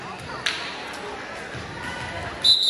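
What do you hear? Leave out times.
Gym court sounds: athletic shoes squeaking on the hardwood floor again and again, a few sharp smacks of a volleyball, over the chatter of players and spectators in the echoing hall.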